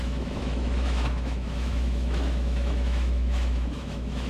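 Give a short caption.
A boat engine running steadily, with wind buffeting the microphone. Crushed ice rattles and clatters as it is poured over a swordfish in an insulated fish bag to chill the catch.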